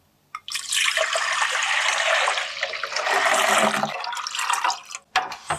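Milk being poured from bottles into a glass pot, a steady splashing pour from just under a second in until about five seconds, then a few sharp clicks near the end.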